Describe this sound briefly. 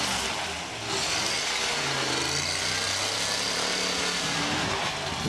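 1973 Toyota FJ40 Land Cruiser's straight-six petrol engine revving up and down again and again as it spins donuts in snow, its pitch rising and falling in long swells over a steady hiss.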